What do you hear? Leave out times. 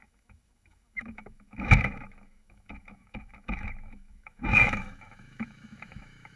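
YCF 125cc four-stroke pit bike engine being started.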